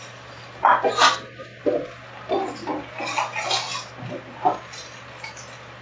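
Cardboard trading-card boxes and wrapped card packs being handled on a table: a knock at the start, a sharp clack a little over half a second in, then scattered crinkling and tapping as packs are moved, with one more knock about four and a half seconds in.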